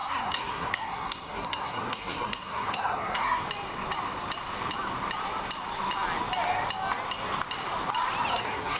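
Sharp, evenly spaced clicks at about three a second, like a metronome keeping time, over a background of voices.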